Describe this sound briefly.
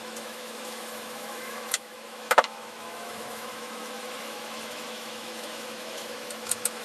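Cloth rubbing and scrubbing over the metal housing and chain drive of an old belt sander, with scattered sharp clicks and knocks of parts being handled.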